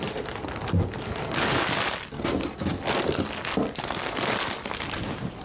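Clear plastic packaging bags crinkling in irregular bursts as wrapped parts are handled and lifted out of a cardboard box, with a couple of soft thuds.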